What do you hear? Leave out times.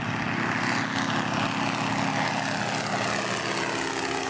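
Boeing Stearman biplane's radial engine running at full power on the takeoff run and climb.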